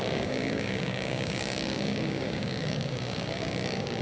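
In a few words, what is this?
motorcycle engine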